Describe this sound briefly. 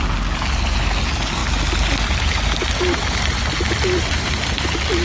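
Steady splashing of a pond fountain.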